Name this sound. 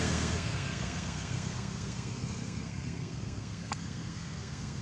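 vehicle engine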